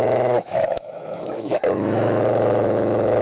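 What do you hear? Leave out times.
A puppy growling at its own reflection in a car door.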